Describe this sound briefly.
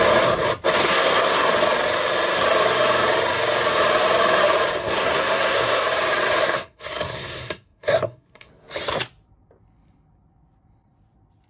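Cordless drill turning a 2-inch hole saw through a wooden board. After some quiet clicks of the saw being fitted on its arbor and in the chuck.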